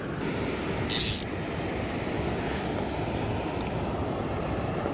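Steady rushing of flowing stream water, with one brief sharp hiss about a second in.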